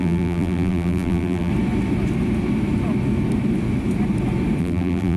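Steady cabin noise of a Boeing 757-200 taxiing, heard from inside: the low rumble of the engines at taxi power with a thin, steady whine above it.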